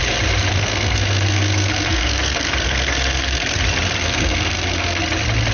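2018 Chevrolet Cruze 1.4-litre turbocharged direct-injection four-cylinder engine idling with a misfire: the cylinder 1 injector is not firing, and is judged bad.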